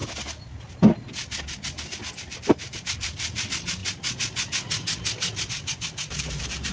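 Soft fibre broom sweeping a dusty, gritty floor in quick, even strokes, about five a second, starting about a second in. A sharp knock, the loudest sound, comes about half a second in, and a smaller one follows shortly after.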